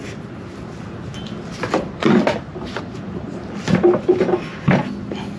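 A few short knocks and clunks of metal being handled: a bare F23 crankshaft being turned and shifted on a cloth-covered bench. The loudest knock comes about two seconds in, and a cluster of three follows near the end.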